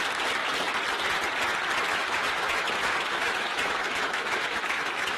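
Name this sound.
applause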